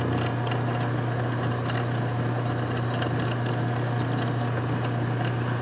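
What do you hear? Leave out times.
Metal lathe running steadily while a twist drill held in the tailstock chuck bores into the spinning workpiece: a constant motor hum.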